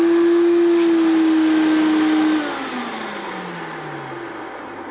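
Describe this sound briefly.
Hoover Turbopower 2 upright vacuum cleaner's motor running with a steady whine while the hose end is blocked off, which puts its Autosense into the mid power setting.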